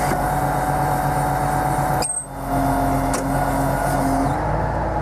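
Tractor engine running steadily under hydraulic load, with a steady hydraulic whine as the Sipor GS 550 forestry head rotates and opens its grapple arms. The sound drops out briefly about two and a half seconds in.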